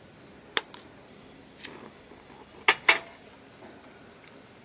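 Night insects chirring steadily and faintly in the background, broken by a few sharp clicks and knocks, the loudest a pair about three seconds in.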